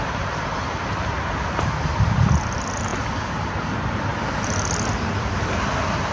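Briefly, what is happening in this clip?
Steady road traffic noise with gusts of wind buffeting the microphone, and a few short high chirps.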